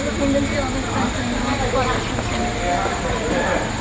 Shihfen Train Station, New Taipei City - On the platform
New Taipei City, Taiwan